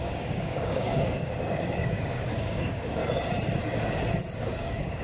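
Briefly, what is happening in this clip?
Intermodal freight train's container well cars rolling steadily past, a continuous rumble and clatter of steel wheels on the rails with a faint high wheel squeal.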